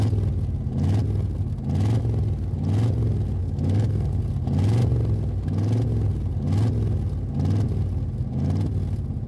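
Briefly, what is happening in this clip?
Exhaust of a 1984 Chevrolet pickup truck engine running steadily, heard at the tailpipe, with a slow, regular rise and fall in its note.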